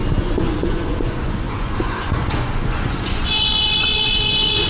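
Felt-tip marker writing on a whiteboard: light ticks and strokes as letters are written, then a steady high squeak lasting about a second and a half near the end as a line is drawn.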